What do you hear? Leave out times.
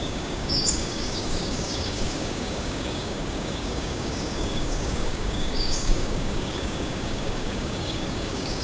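Forest ambience: scattered short, high bird chirps over a low, steady rush of background noise.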